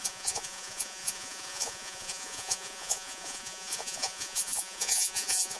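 Light, scattered plastic clicks as the small white screw caps are pried out of the speaker's plastic back panel. About four and a half seconds in, a denser run of scraping and clicking as a screwdriver is set to the screws.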